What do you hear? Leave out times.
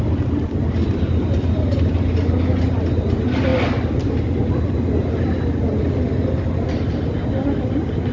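Supermarket ambience: a steady low rumble with faint, indistinct voices of other shoppers.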